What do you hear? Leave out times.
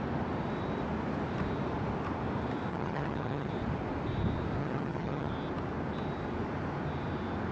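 New York City subway cars rolling slowly through a rail yard: a steady rumble of wheels on track, with a faint high-pitched squeal that comes and goes and a few light ticks.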